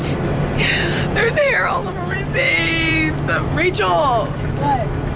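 Girls' high-pitched voices and laughter, with sliding squeals about one and a half to four and a half seconds in, over the steady low drone of a bus engine heard from inside the cabin.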